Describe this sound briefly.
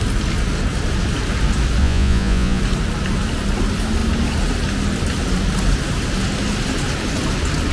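Steady rain falling on the street.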